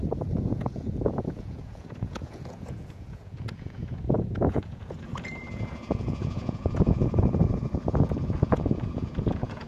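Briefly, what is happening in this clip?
Footsteps crunching on crusted, icy snow at an irregular walking pace, with wind rumbling on the microphone.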